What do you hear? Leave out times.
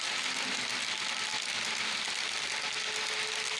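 H0-scale model passenger train rolling past on the layout track: a dense, steady rattle and clicking of the coaches' small metal wheels over the rails and rail joints.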